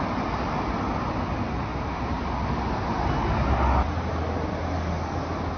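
City street traffic: road vehicles running past as a steady noise, with a low engine hum growing stronger a little past halfway.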